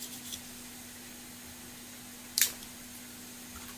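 A few short scratchy strokes of a toothbrush on a graphics card's circuit board at the start, then a single sharp scrape or click a little after halfway. A steady low hum runs underneath.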